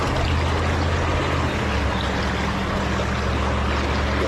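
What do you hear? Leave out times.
River current rushing steadily past the wading angler.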